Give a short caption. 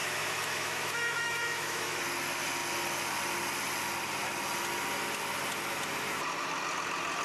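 Diesel engines of large John Deere farm tractors running steadily as they drive past.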